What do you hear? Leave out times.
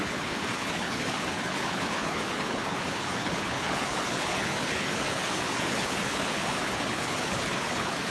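Steady rushing of water: an even hiss that holds one level throughout.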